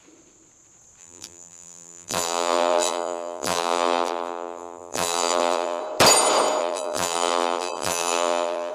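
Six 9mm shots from a CZ 75 SP-01 Competition pistol, starting about one and a half seconds in and coming about one to one and a half seconds apart. Each shot is loud and sharp, with a ringing tail that dies away over about a second.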